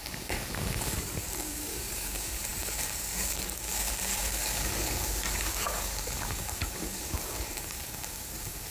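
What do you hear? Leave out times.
Beef rib meat sizzling on a mini brazier grill: a steady hiss with scattered small pops.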